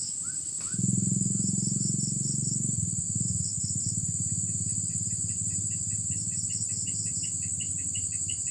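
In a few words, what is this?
dove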